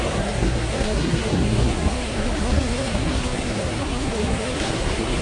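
Heavy rain falling, a steady dense hiss.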